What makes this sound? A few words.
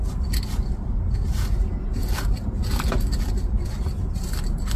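gravel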